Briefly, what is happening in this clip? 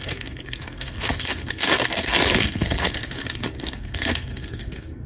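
A trading card pack's wrapper being torn open and crinkled by hand.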